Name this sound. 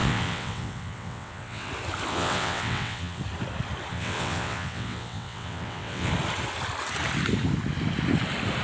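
ocean waves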